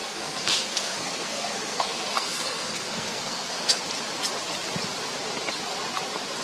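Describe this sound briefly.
Steady outdoor hiss, with a few short clicks and light rustles scattered through it, about a dozen in all.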